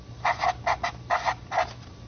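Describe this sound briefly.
Sharpie felt-tip marker writing on lined paper: many short strokes in quick clusters with brief pauses between words.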